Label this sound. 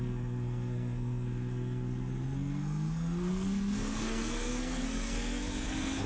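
car engine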